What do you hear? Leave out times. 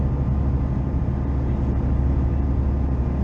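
Tecnam P2002 JF light aircraft's four-cylinder Rotax engine and propeller running at steady power in the climb-out, a loud, even drone with a deep, low hum and rushing air over it.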